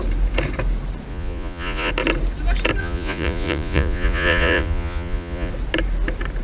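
Scattered sharp clicks and knocks of a sailboat's deck hardware and lines as the crew works the sheets just after a tack, with faint, indistinct voices. The sharpest clicks come about four and six seconds in.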